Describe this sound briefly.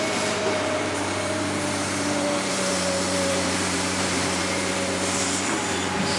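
Caterpillar 385C LME hydraulic excavator's diesel engine running steadily under load as it digs and swings.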